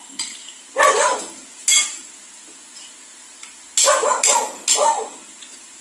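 A metal spoon clinking and scraping against a glass bowl as avocado is mashed, with a sharp clink about one and a half seconds in. Several short, louder rough sounds come in between, about a second in and again near the end.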